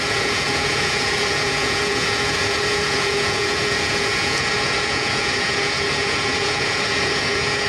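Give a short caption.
Gas HVAC heating system running its pre-ignition start-up stage: a steady whir with a steady hum. It is an ignition attempt that ends without the burner lighting, the intermittent no-ignition fault.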